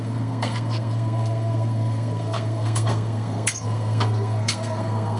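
A steady low machine hum with a few light clicks and metal taps scattered through it, as the steel brake disc is handled.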